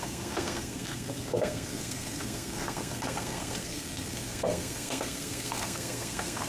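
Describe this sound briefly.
Eggs frying in oil in a skillet, a steady sizzle.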